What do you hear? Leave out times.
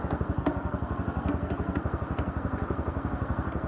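Honda CB300's single-cylinder engine idling steadily with a fast, even pulse while the motorcycle stands still.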